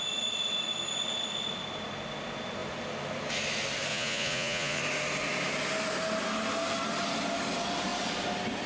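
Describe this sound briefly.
HŽ 1142-series electric locomotive and its passenger coaches passing close by.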